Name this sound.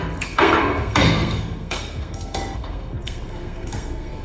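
spoon and dishes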